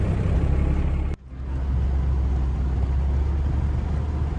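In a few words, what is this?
pickup truck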